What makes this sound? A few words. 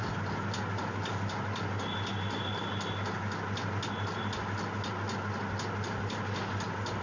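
ticking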